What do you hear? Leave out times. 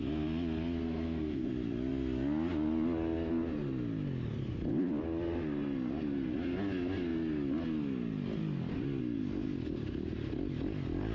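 Dirt bike engine revving hard, heard up close from a GoPro mounted on the bike or rider: its pitch climbs and drops again and again as the throttle is opened and shut through the lap.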